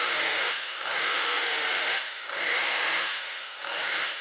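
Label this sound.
chainsaw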